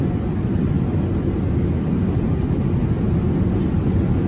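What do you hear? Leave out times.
Airliner cabin noise in flight: a steady low rumble and rush of engines and airflow heard from a passenger seat.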